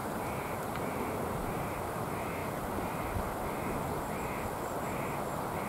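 A faint call repeated at an even pace, about every two-thirds of a second, each one short and high, over a steady outdoor hiss.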